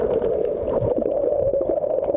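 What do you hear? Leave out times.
Muffled underwater rushing of water over a camera in its waterproof housing as a freediver swims down.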